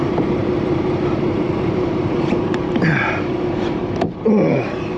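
Semi-truck diesel engine idling with a steady hum, with brief scraping noises and a sharp knock about four seconds in.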